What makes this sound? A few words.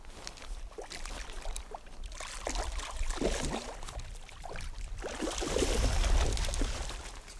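fish splashing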